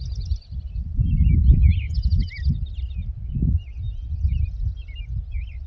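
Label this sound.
songbird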